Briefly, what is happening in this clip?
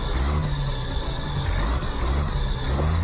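Tractor engine running and revving up and down.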